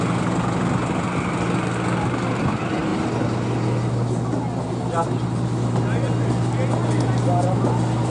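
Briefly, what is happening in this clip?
Steady drone of a parked jet airliner and apron machinery.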